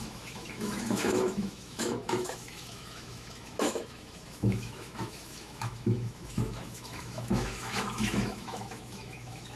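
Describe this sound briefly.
Bitter gourd (ampalaya) leaves being washed by hand in a stainless steel sink: water splashing and sloshing in short bursts, with occasional knocks of a metal colander against the sink.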